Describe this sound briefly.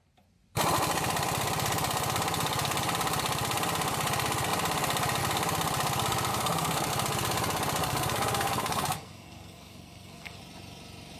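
Pneumatic impact wrench hammering as it drives lug nuts tight on a backhoe's rear wheel studs.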